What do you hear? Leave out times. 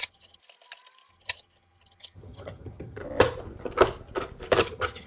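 Hard plastic clicks, taps and knocks from a DJI Phantom 4 remote controller's case as it is handled and opened.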